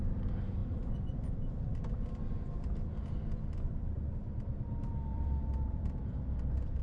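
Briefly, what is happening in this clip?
Scania truck's diesel engine running steadily at low speed under a heavy grain load, heard inside the cab as a constant low rumble.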